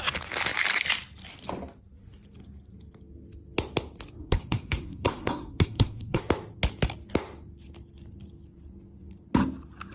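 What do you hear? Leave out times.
Hands working hollow plastic toy-lollipop capsules open, with scattered sharp plastic clicks and taps.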